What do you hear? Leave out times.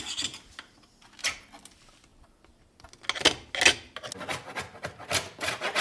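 A hand tool scraping at a broken pressed-wood drawer side in a series of short strokes, clearing away broken material at the joint.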